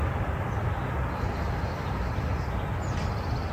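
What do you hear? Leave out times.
Outdoor street ambience.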